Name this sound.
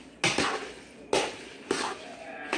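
pot stirring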